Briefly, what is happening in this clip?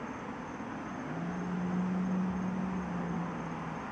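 Road traffic noise: a steady rush of passing vehicles with a low engine hum.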